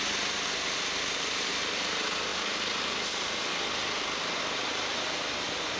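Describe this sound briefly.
Diesel engine of a heavy-haul modular trailer transport running steadily.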